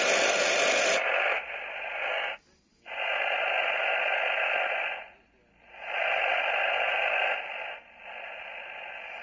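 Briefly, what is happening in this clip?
Kenwood TS-530S shortwave transceiver's receiver hissing with static from its speaker.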